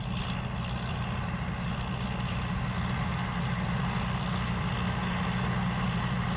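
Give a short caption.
John Deere 6520L tractor's diesel engine running steadily under load while pulling a working Vermeer round baler through hay.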